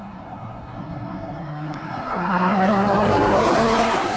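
BMW iX3 electric SUV driving through a road tunnel, with tyre and road noise swelling to a peak about three and a half seconds in as it passes close, then fading. Under it runs a faint low hum that slowly rises in pitch.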